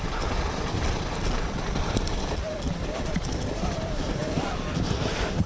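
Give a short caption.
Electric mountain bike under way: a steady, slightly wavering whine of the pedal-assist motor over the rumble of tyres on the trail and wind on the microphone, with a few sharp clicks and knocks from the bike over bumps.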